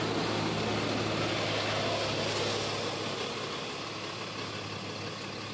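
Tow truck engine idling steadily, a low even hum under a broad hiss.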